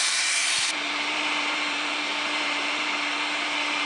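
Heat gun blowing hot air steadily over fiberglass cloth to burn the paraffin out of the weave. About a second in the blowing drops in level and then holds steady, with a faint constant hum under it.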